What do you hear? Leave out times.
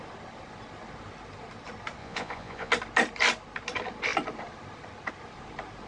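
Yonex BG66 badminton string being woven by hand through a racket's strings and frame on a stringing machine: clusters of short clicks and rasps as the string is pulled through.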